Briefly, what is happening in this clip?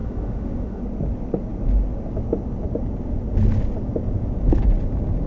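Hyundai Kona Hybrid driving, heard from inside the car: a steady low road-and-tyre rumble.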